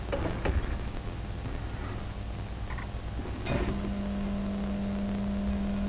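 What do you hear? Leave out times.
Iwasaki FEC Sunlux Ace NH270FLS high-pressure sodium lamp running fully warmed up.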